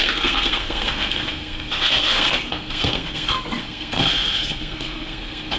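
Cardboard box being opened by hand: the end flap pulled open and a foam packing insert slid out, with rustling and a few sharp taps and knocks of the packaging against a wooden desk.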